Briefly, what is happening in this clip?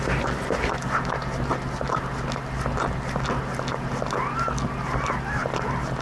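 A standard poodle licking her newborn puppy clean.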